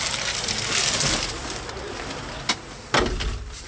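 Rustling and handling noise, with a click and then a heavy thump about three seconds in.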